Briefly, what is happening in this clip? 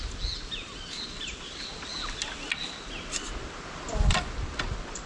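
Clamshell post-hole digger striking and biting into soil: three separate dull knocks.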